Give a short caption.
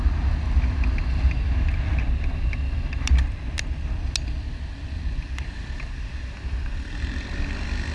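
Riding a motorcycle at speed: wind buffeting the microphone in a heavy rumble, with the engine running underneath, its pitch rising and falling with the throttle. Scattered sharp ticks and knocks break through now and then.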